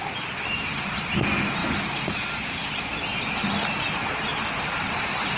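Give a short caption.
Birds chirping over steady outdoor background noise.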